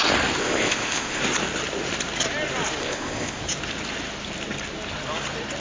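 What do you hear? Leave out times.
A cross-country skier skate-skiing past close by.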